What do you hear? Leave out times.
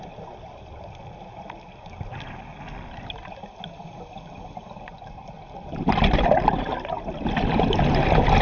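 Scuba regulator breathing underwater.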